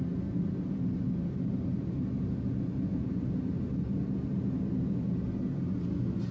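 A steady low machine drone, a hum of several pitches that does not change, with a few faint clicks near the end.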